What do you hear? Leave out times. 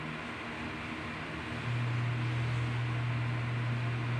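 A loud, steady low hum over a constant hiss, like a small motor or fan running.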